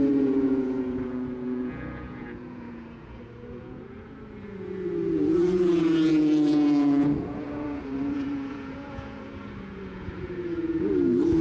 Scarborough UK - Scarborough Road Races 2017 ...
Cock o'the North Road Races ... Oliver's Mount ... Solo |Open practice ... red-flagged session ... ...
24 June 2017, ~11:00